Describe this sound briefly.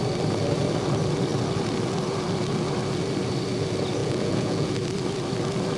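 Steady rumbling drone of a rocket missile in flight, with a faint wavering hum running through it, heard on an old film soundtrack.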